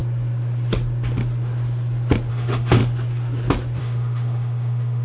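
A hand prying at the foam insert of an aluminium card case makes four light knocks, the loudest about two and a half seconds in, over a steady low electrical hum.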